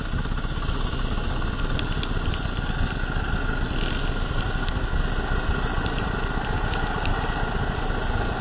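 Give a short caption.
Off-road motorcycle engine heard from the rider's own bike, with wind rumbling on the microphone.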